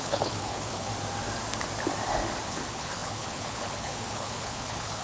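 Water poured from a plastic gallon jug into a bucket of wort, a faint steady trickle over a low hum, topping the batch up to its five-gallon mark.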